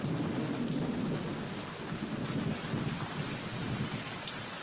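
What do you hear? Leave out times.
Steady rain with three long rolls of thunder.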